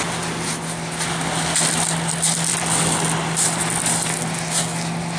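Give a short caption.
Waves washing on a pebble beach, with people's voices over them.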